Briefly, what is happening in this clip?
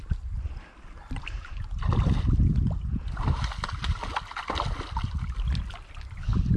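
Wind buffeting the camera microphone in gusts, with water lapping at a rocky lakeshore.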